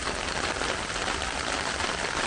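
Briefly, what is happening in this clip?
Heavy rain falling steadily on wet pavement, an even, unbroken hiss of rain.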